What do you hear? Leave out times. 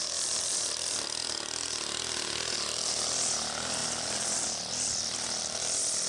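Gas-powered string trimmer running, its engine speed rising and falling as the spinning line cuts grass, with a strong hiss from the line.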